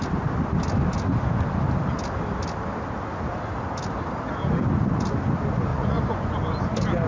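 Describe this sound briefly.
Robinson R66 turbine helicopter hovering low and landing, its rotor and turbine running loudly with a fast, even rotor pulse.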